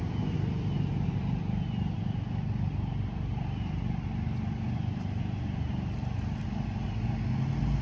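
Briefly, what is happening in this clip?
A steady, low engine-like drone.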